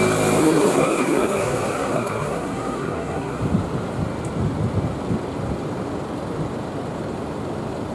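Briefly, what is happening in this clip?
City street traffic.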